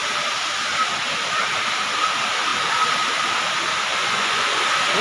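Steady rush of water from the Elephant Falls waterfall pouring into its pool. Near the end, a brief pitched call rises and falls.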